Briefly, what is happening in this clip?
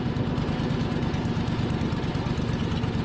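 Homemade amphibious ATV's V-twin engine starts and runs steadily, driving a propeller that churns water in a tank.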